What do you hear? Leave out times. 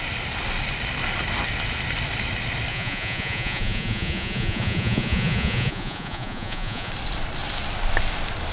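Cubed bacon sizzling as it fries in a cast iron Dutch oven over a wood fire: a steady hiss that drops and comes back abruptly a few times, with a few sharp crackles.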